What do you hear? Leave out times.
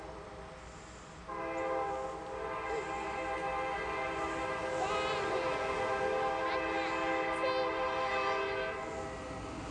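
CSX diesel locomotive's air horn sounding long, held blasts as it approaches a grade crossing.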